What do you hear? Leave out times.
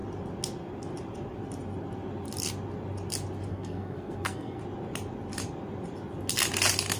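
Someone eating noodles: scattered soft clicks and crunches over a steady low room hum.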